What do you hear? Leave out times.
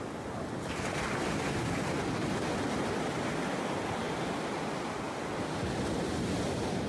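North Sea surf on a sandy beach.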